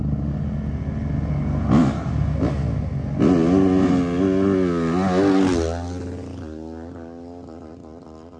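Dirt bike engines running and revving, the engine note wavering up and down and loudest through the middle, then fading steadily over the last few seconds.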